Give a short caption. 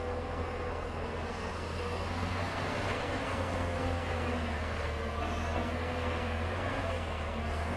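The diesel engine of a Hyundai long-reach crawler excavator runs in a steady, loud drone while the machine swings round and raises its boom and bucket.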